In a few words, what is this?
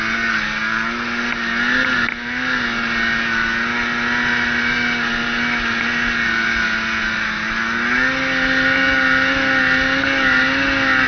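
snowmobile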